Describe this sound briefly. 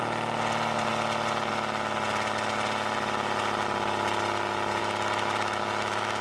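Straight-piped Detroit Diesel 6-71 two-stroke diesel in a vintage Crown Coach school bus, heard at its exhaust pipe.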